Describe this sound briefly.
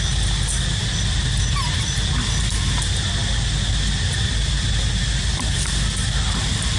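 A steady, high-pitched insect drone with a constant low rumble beneath it and a few faint scattered clicks.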